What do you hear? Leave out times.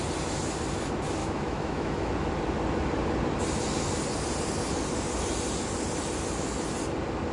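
Steady ship engine-room machinery noise: a dense drone with a few steady hums.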